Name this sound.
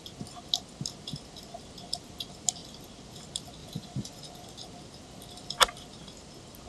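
underwater clicks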